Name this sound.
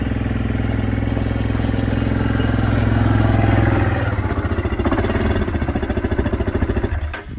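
ATV engine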